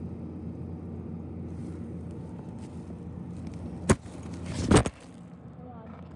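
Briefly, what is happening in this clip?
Handling noise from a recording phone in a backpack: fabric rubbing and knocking against the microphone.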